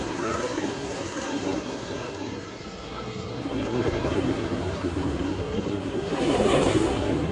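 Wildcat's Revenge roller coaster train rumbling along its hybrid wood-steel track, swelling to its loudest about six and a half seconds in as it passes close.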